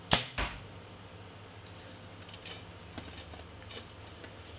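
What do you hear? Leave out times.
A PSE Perform X compound bow is shot: a sharp crack as the string is released.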